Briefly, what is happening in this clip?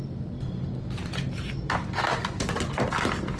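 Paper and small objects being handled.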